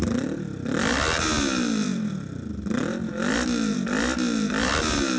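Kawasaki Ninja 400 parallel-twin engine revved through an aftermarket full exhaust system, its pitch climbing and falling with each throttle blip. A slower rev and fall comes over the first two seconds, then quicker blips about once a second.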